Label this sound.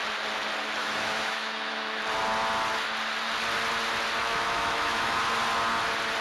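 electric motor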